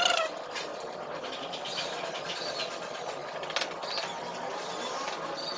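Brief high-pitched chirps or squeaks, several scattered irregularly across a few seconds, over a steady background hum.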